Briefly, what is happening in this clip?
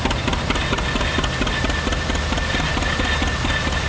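John Deere G tractor's two-cylinder engine running steadily under belt load, with a fast, even beat, as it drives an Oliver stationary baler through a long flat belt.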